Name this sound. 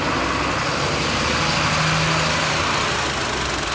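truck engine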